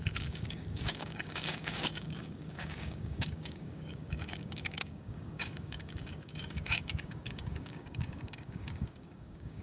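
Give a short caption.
Small metal and hard-plastic clicks and clinks as a survival multi-tool is assembled by hand: the folding steel shovel head is fitted onto the handle and the handle sections are screwed together. The clicks come as an irregular, quick run throughout.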